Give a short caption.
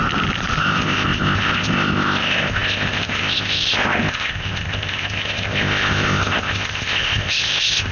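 Snowboard riding through deep powder snow.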